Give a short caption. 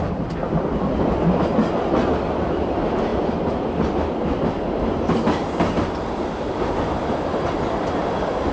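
Narrow-gauge railway carriage running along the track, heard from its open end platform: a steady rolling noise of wheels on rails with a few sharper clacks over the joints.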